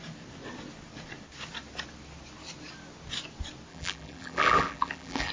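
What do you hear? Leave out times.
Sharp metallic clinks and knocks of a small aluminium CPU heatsink being handled on a motherboard.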